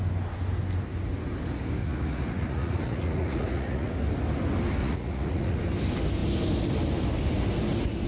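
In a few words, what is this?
car, wind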